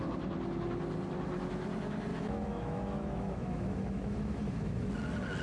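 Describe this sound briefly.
A diesel pickup truck and a small hatchback racing on a drag strip.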